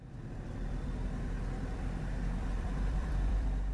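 A car driving, heard from inside the cabin: a steady low engine and road rumble that fades in at the start and grows slightly louder.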